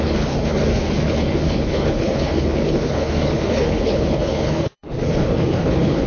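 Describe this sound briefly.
Steady rumble of a car's engine and tyres heard from inside the cabin while cruising.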